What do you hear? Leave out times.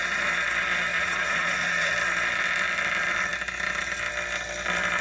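A Central Machinery 8-inch bench grinder starts and runs with a steady motor hum.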